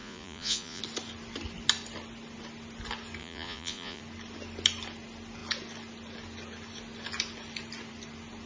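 People chewing crisp raw green mango slices: scattered sharp crunches and clicks at irregular intervals, over a steady low hum.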